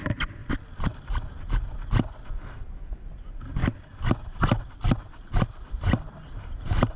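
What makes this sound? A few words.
footsteps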